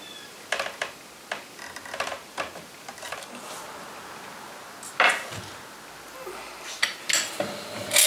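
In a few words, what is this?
hammer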